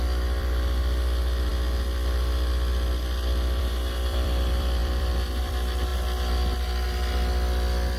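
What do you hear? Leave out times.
A 40-horsepower outboard motor running at a steady high speed, its engine note holding pitch throughout, over the rush of the hull's wake and spray.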